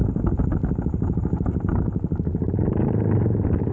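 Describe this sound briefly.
CFMoto 300SS single-cylinder motorcycle engine running on the road while the bike slows down.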